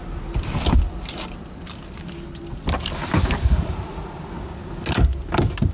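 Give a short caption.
Knocks, clicks and rattles from the cabinet and hatch fittings inside a camper being handled.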